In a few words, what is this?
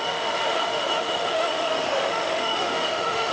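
freight train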